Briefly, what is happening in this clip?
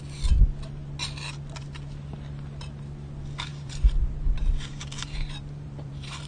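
Small steel trowels scraping and clinking against sandstone and mortar in irregular short strokes as mortar joints are worked, over a steady low hum.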